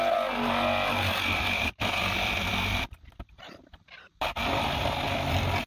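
Handheld power saw cutting through the wall of a plastic barrel. Its loud motor runs with a wavering pitch, stops for about a second midway, then cuts again.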